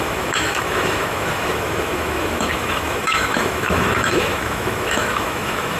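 Metal spoon and fork clinking and scraping against a ceramic plate while scooping fried rice, a handful of short, irregular clinks.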